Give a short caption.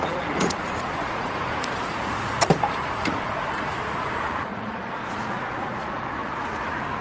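GAZ Gazelle turbodiesel engine idling steadily, with keys jangling and several sharp clicks and knocks from the driver's door lock and handle as the door is unlocked and opened.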